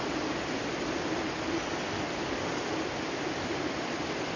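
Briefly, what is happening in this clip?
Steady rushing of a river flowing nearby.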